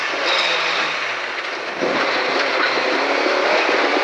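Vauxhall Chevette HSR rally car's four-cylinder engine heard from inside the cabin, with road noise from the gravel surface. The engine eases off about a second in, then comes back on hard at about two seconds and pulls with rising pitch.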